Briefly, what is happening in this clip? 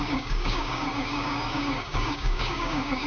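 Boat's inboard engine being cranked over by its starter motor on booster batteries, turning over with an even pulsing churn but not catching: it is getting no fuel, and the battery is running down.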